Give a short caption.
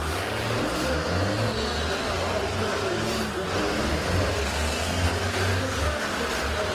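Several school bus engines running and revving, their pitch rising and falling as the buses drive about on the derby track.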